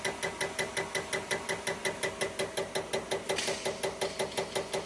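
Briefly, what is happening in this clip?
CAT 387-9433 HEUI injector firing on a CAT900 injector test bench.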